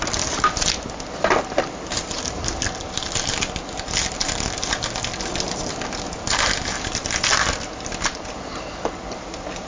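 Trading-card box packaging being opened by hand: quiet rustling, crinkling and tearing of cardboard and wrapper. Louder bursts come about a second in and again around seven seconds in.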